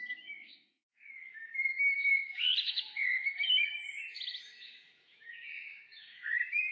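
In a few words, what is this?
birds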